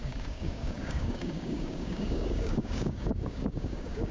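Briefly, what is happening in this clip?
Wind rushing over the microphone as a mountain bike rolls downhill, its tyres moving from pavement onto a dirt trail.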